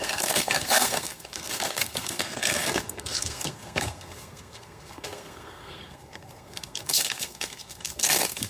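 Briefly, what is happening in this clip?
Foil wrapper of a football trading-card pack crinkling and tearing as it is ripped open and peeled off the cards by hand. The noise comes in irregular bursts.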